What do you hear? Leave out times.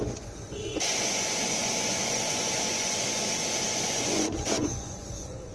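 Compressed-air tool on an air hose, hissing as it runs in two long bursts.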